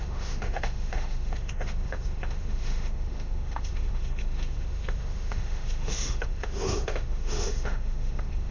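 Wooden chopsticks clicking and scraping against a plastic food container as the last of the rice is shovelled into the mouth: irregular sharp clicks, with a few longer scrapes about six and a half seconds in.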